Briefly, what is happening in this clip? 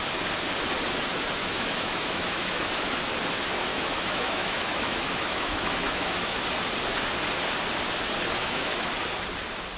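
Shallow stream water running steadily over a concrete channel under a bridge: a steady rushing hiss.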